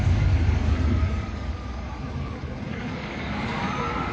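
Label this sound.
roller coaster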